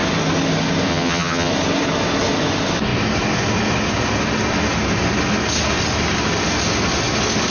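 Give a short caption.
Electric arc welding on a steel trailer axle: a steady, loud crackling hiss that changes character at several points.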